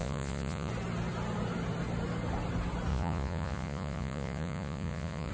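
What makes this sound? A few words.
mechanical hum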